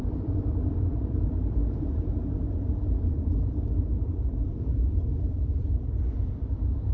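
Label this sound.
van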